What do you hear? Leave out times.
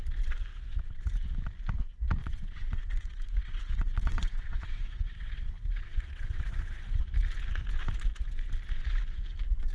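Rigid 1990 Peugeot Hurricane mountain bike ridden fast down a dirt trail: wind buffeting the microphone, Michelin Wildgripper knobbly tyres hissing and crunching over the dirt, and the unsuspended bike rattling and knocking over bumps.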